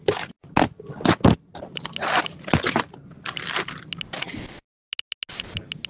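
A phone's microphone rubbed and knocked against clothing: crackling scrapes with several sharp knocks in the first three seconds. Near the end comes a quick run of about nine light touchscreen keyboard clicks.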